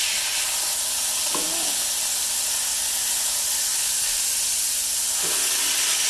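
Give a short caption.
Ground-beef patties and onions sizzling steadily on a hot electric flat-top griddle as the patties are smashed flat with a cast-iron burger press.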